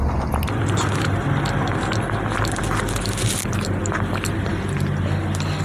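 Sipping a coke float through a plastic straw, with small clicks and handling sounds as the cup is set down, over a steady low hum.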